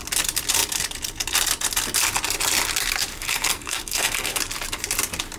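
Foil Panini Select football card packs being handled and opened: a quick, irregular run of small crinkles and clicks as the wrappers crackle and the cards are worked through the fingers, stopping just before the end.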